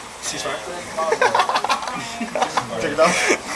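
Indistinct voices of people talking in a room, with two brief sharp clicks, one near the start and one about halfway.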